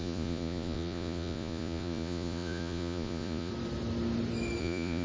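Hydraulic scrap metal baler running: a steady hum from its electric motor and hydraulic pump. The hum gets a little louder about four seconds in, when faint high squeals come in.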